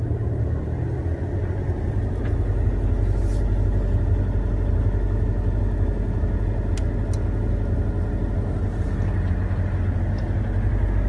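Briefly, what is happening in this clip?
Car driving slowly, heard from inside the cabin: a steady low engine and road rumble.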